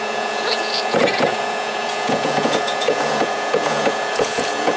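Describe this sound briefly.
Hollow-chisel mortiser cutting mortises in a red hardwood beam: the motor runs with a steady whine while the square chisel and auger plunge into the wood. The cut goes as a dense run of short knocks and crackles from the chips.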